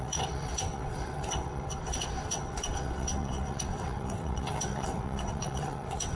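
Hand ratchet clicking in irregular single clicks, a few a second, as it turns a bolt on a driveshaft U-joint cap, over a low steady hum.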